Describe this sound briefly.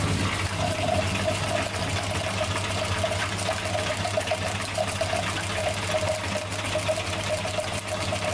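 Cast-iron meat grinder running with a steady mechanical hum while it crushes Orbeez water beads.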